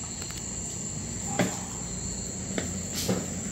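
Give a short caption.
Insects trilling steadily at a high pitch.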